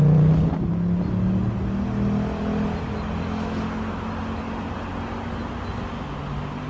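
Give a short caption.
Jet airliner passing close by.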